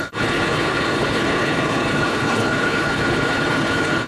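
Fixed-orifice central air conditioner running: a steady rushing noise with a faint, steady high whine. A brief dropout comes near the start.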